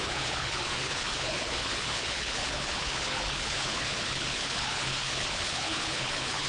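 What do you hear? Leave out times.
Steady rush of flowing water in an indoor water-park hall, growing slowly louder toward the top of a water slide.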